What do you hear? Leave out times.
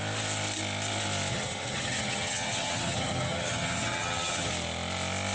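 Backpack four-stroke brush cutter with a Chinese-made Honda-type engine running under load while cutting tall grass and weeds. The engine note wavers up and down as the cutting head bites into the growth, over a steady high hiss.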